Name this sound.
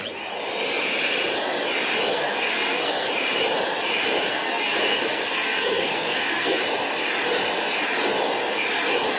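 vacuum cleaner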